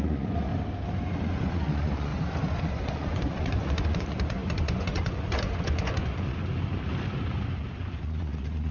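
A group of motorcycles rumbling as they ride in, the engine sound swelling early and dying away near the end.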